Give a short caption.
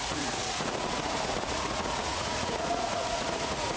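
Fireworks display: a dense, continuous crackle of sparkling fountain and aerial effects.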